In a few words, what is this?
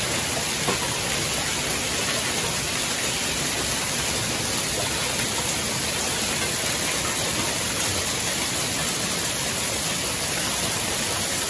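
hail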